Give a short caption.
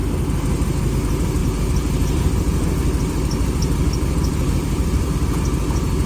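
A vehicle engine idling steadily.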